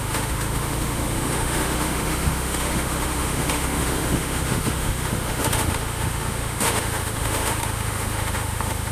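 Small motorcycle engine running steadily while riding along a rough dirt track, with several sharp knocks and rattles from the bumps.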